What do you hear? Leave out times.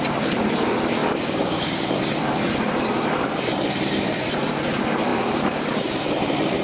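Wood-Mizer LX55 portable bandsaw sawmill cutting lumber: its gasoline engine runs under load while the band blade saws through the log, a steady dense running noise.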